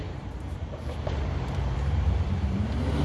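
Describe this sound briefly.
Performance car exhausts as several cars accelerate away in turn, the engine note climbing with the revs.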